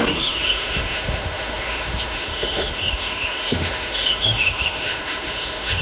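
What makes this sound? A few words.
outdoor noise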